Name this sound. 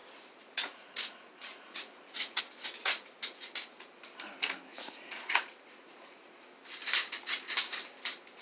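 plastic parts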